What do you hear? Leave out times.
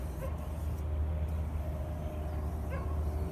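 Steady low rumble of distant city traffic.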